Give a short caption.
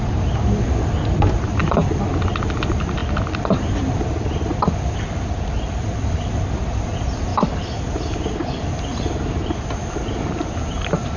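Insects making a steady high drone, with a faint chirp repeating at an even pace. About a dozen sharp taps and knocks break in.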